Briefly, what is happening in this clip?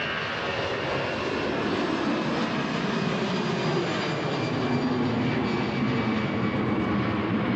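Airbus A320-211's twin CFM56 turbofans at takeoff thrust, growing louder as the jet rolls past and lifts off. The engine whine drops in pitch as it passes, and a deeper rumble builds as it climbs away.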